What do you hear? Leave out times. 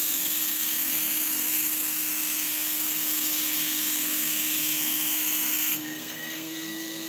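Paint spray gun spraying a base coat: a steady hiss of air and paint over a constant motor hum from the spray unit.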